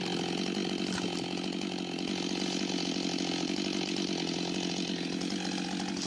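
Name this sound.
chainsaw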